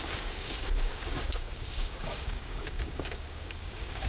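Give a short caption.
Keys jingling and light clicks over a faint low rumble.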